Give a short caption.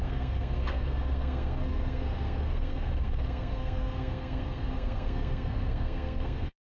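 Steady vehicle engine and road noise as picked up by a dash-cam.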